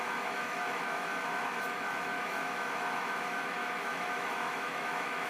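Steady hum and hiss with a faint whine held on one pitch, as from a small electric motor running.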